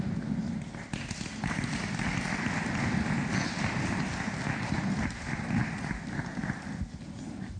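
Audience applauding: a steady patter of many hands that starts about half a second in and dies away near the end.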